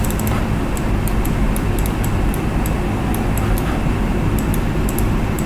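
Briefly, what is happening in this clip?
Computer keyboard typing and mouse clicks, in irregular clusters of short clicks, over a steady low hum.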